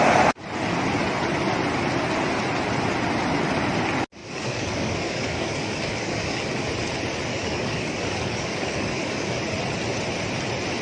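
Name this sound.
river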